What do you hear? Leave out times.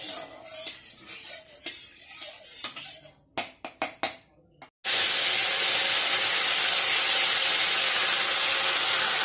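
Rohu fish steaks sizzling in hot mustard oil in a kadai.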